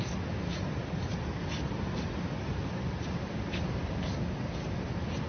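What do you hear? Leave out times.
Knife slicing the skin away from a hanging lamb carcass.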